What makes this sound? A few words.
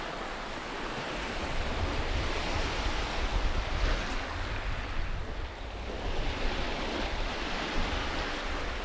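waves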